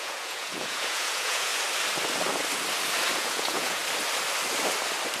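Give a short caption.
Rough sea surf washing steadily, with wind blowing on the microphone.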